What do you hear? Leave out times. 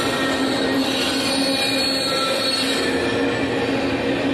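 Double-stack intermodal freight train passing a grade crossing: a steady noise of wheels on rail with several held whining tones over it, typical of steel wheels squealing on the rail.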